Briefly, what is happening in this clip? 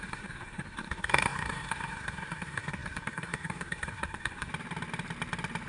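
Small-displacement single-cylinder four-stroke clone kart engines running on a dirt oval, heard from on board one kart.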